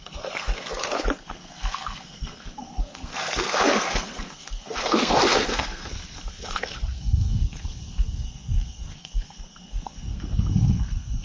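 Water sloshing against a small boat in several soft swishes, then a low wind rumble on the microphone.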